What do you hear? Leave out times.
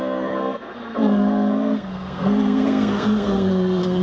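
Rally car engine held at high revs as the car approaches along a gravel forest stage and passes. The note is steady.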